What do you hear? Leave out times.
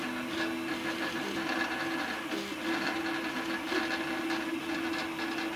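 Home-built 3D printer running a print.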